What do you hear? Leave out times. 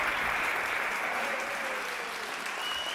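Audience applause, slowly fading.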